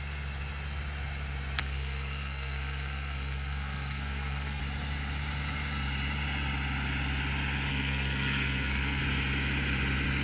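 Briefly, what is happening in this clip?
Tractor diesel engine running steadily at working speed, as when pulling a cultivator.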